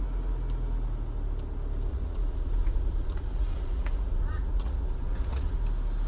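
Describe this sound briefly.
The tow vehicle's engine and tyres while driving slowly on soft beach sand, heard inside the cabin.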